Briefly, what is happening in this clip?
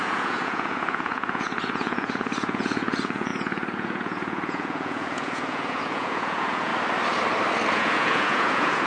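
Road traffic from a multi-lane city road: a continuous hum of tyres and engines, swelling and fading as cars pass one after another.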